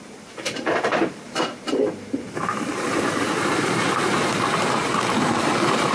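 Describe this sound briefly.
Model railway train running on sectional track: the steady whir of the locomotive's small electric motor with wheel rumble.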